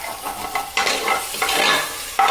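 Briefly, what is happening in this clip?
Ginger-garlic paste, onions and curry leaves sizzling in hot oil in an aluminium pressure cooker, fried until the raw smell of the paste goes.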